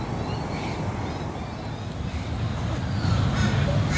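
Outdoor background noise, mostly a low rumble, with faint short bird chirps in the first couple of seconds. The rumble grows louder about three seconds in.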